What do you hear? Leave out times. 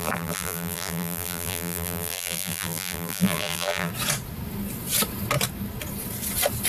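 A deck of oracle cards being shuffled by hand: crisp, irregular card flicks and rustles that come in several clusters.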